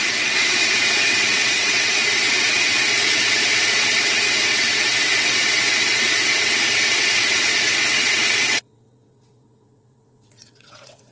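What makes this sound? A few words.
blender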